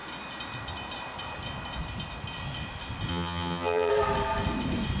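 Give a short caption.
Steam locomotive Ww 644 working hard toward the listener, its exhaust beating and its train rumbling on the rails.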